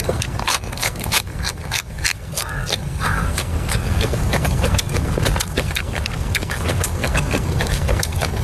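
Close-miked eating: a person chewing and crunching food, with many irregular crisp clicks and crackles several times a second over a steady low rumble.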